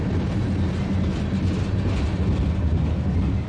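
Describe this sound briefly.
Freight cars of a CSX mixed train (autoracks, tank cars and lumber-loaded flatcars) rolling steadily past on the climb, with a continuous rumble of steel wheels on rail and clickety-clack over the joints.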